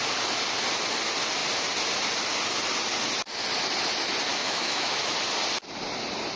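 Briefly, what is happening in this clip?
Waterfall cascading down rock faces: a steady, dense rushing of falling water.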